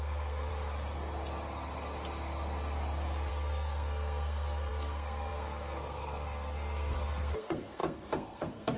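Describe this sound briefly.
A steady low machine hum, like a motor or pump running.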